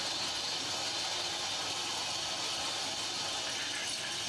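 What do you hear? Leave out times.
Pillar drill running, its bit cutting down through two clamped metal pieces with a steady grinding chatter.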